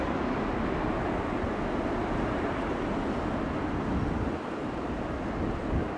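Jet engines of a Boeing 737 airliner at low approach thrust as it flares over the runway to land: a steady rushing noise mixed with wind on the microphone, easing slightly about halfway through.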